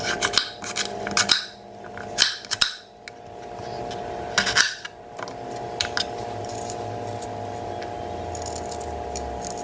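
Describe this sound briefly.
Chef's knife chopping celery, lemon and cucumber on a plastic cutting board: sharp knocks of the blade on the board in irregular runs, with pauses between. A steady hum runs underneath.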